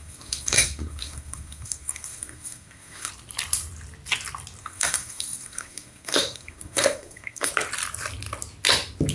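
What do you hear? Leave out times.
Hands kneading and stretching a large mass of slime mixed with foam beads in a glass bowl.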